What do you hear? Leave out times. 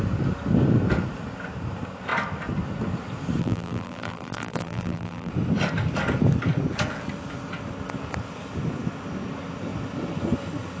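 Komatsu PC200 crawler excavator working, its diesel engine running steadily and swelling and easing as the boom and bucket move.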